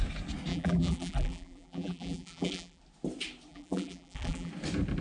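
Rubbing, scraping and a string of uneven knocks as interior roof trim is pulled out of a truck cab and handled.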